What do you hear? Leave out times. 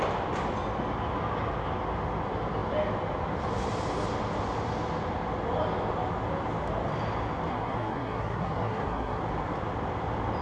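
Steady rumble and hiss of the ambience in a large indoor go-kart hall.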